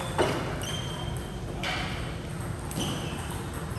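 One sharp thud about half a second in, then two softer knocks, with short high-pitched chirps in between, echoing in a large room.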